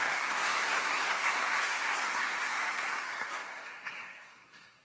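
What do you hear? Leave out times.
Audience applauding.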